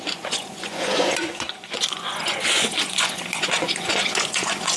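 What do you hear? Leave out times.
Close-up eating sounds: chewing on Korean pancakes, rice and side dishes, with many short clicks of chopsticks and metal spoons against bowls and plates.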